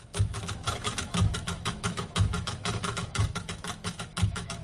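Live Afro-Paraguayan drumming: a deep drum stroke about once a second under a fast, dense patter of drum strokes.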